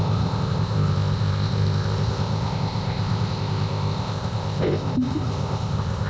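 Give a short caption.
A steady low electric hum with no break.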